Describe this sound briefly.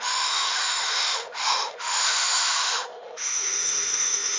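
RC excavator's electric motors whining in short start-stop runs as the boom and bucket work.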